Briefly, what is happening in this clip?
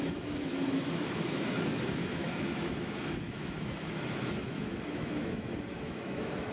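Passenger train rolling slowly past a platform in an enclosed station: a steady rumble of wheels on rail with some clicking, under a low hum that shifts in pitch now and then.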